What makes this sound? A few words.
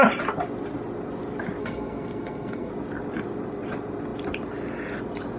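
man's voice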